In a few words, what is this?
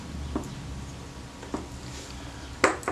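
metal clicks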